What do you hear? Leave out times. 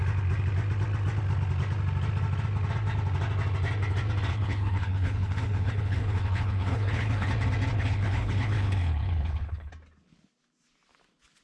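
2005 Lynx 550 snowmobile's fan-cooled Rotax two-stroke engine idling steadily.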